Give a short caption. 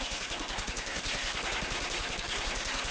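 Automatic gunfire.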